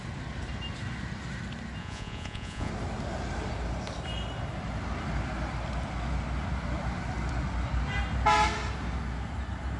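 A steady low rumble of outdoor background noise, with a short vehicle horn toot about eight and a half seconds in.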